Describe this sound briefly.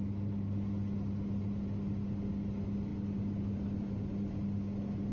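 A floatplane's propeller engine heard from inside the cabin.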